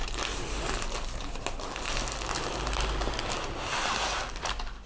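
Plastic wrapping crinkling and rustling as a plastic-wrapped rolled diamond painting canvas is slid out of a cardboard mailing tube, with many small clicks; it dies down near the end.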